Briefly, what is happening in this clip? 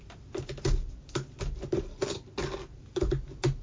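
Cardboard jigsaw puzzle pieces being picked up, sorted and pressed into place on a puzzle board: a run of light, irregular clicks and taps.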